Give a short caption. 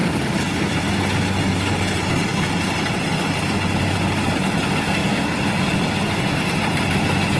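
Compact tracked rice combine harvester running steadily while cutting rice: a constant engine hum with machinery noise, slowly growing louder as it comes closer.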